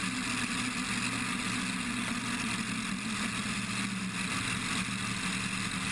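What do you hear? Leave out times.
Supercharged V8 engine of a drag-racing altered idling steadily, heard up close from a camera mounted on the car.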